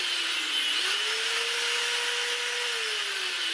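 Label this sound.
belt sander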